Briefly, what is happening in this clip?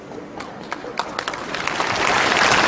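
Audience applause.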